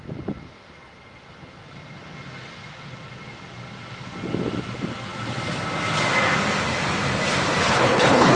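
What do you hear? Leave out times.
Boeing 737-800's twin CFM56-7B turbofan engines at takeoff power as the jet accelerates down the runway. A high fan whine comes first.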